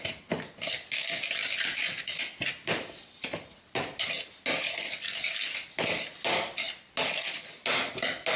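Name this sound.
spoon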